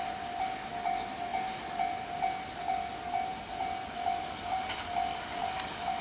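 Japanese railway level-crossing warning bell ringing steadily, about two strikes a second, as a Tobu 20400 series electric train approaches.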